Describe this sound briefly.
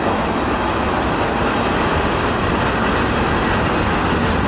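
Freight train of container and tank-container flat wagons rolling past at speed.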